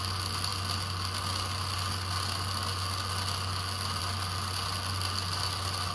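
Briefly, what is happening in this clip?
Small DC gearmotor running its open three-spur-gear reduction with the top two gears swapped for higher output speed: a steady whir with a low hum and a few steady high tones.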